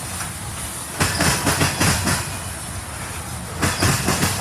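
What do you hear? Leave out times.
Freight train passing.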